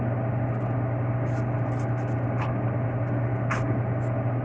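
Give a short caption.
Quesadilla cooking in a frying pan: scattered faint pops and crackles over a steady low hum.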